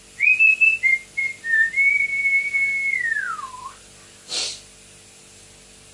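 A person whistling: a few short notes, then a long held note that slides down in pitch at the end. A short burst of noise follows.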